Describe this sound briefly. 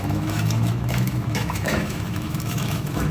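Wooden spoon stirring and scraping a thick semolina-and-milk halwa mixture in a stainless-steel pot.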